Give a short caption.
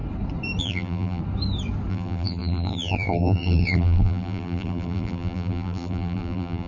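Young otter squeaking.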